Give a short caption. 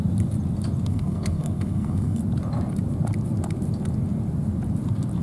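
A cat licking a lickable paste treat from a squeeze pouch, many small wet tongue clicks over a steady low rumble.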